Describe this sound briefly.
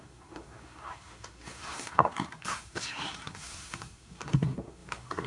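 A sponge squeezed and kneaded by hand in a bowl of thick foam soap that is really shaving cream: irregular wet squishes and squelches, with a handful of louder, heavier squelches spread through.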